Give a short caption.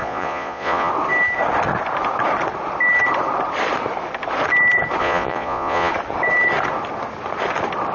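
Footsteps and rustling through dry leaves and brush.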